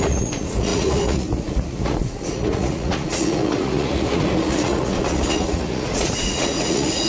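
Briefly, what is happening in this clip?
Passenger coaches of a steam-hauled train running through a curve, heard from an open coach window. The wheels squeal in high-pitched screeches that come and go over the steady rumble and clatter of the carriages on the rails.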